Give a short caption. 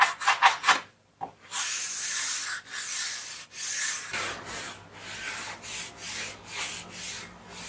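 Soft rubbing strokes of a cloth pad over a wooden tabletop as finish is wiped on, coming in short bursts with brief pauses.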